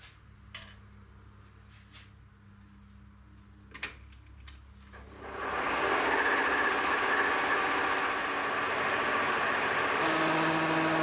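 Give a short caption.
A few light clicks and knocks.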